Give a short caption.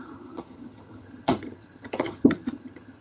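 Scattered small metallic clicks and taps.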